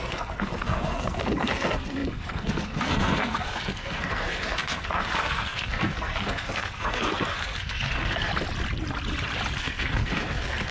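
Kayak being paddled hard through choppy water: double-bladed paddle strokes splashing in and out of the water, over waves slapping the hull, with wind rumbling on the microphone.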